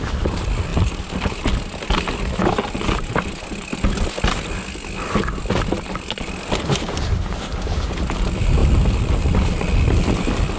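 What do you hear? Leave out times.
Mountain bike descending a rocky trail: a constant low rumble of tyres over dirt and rock.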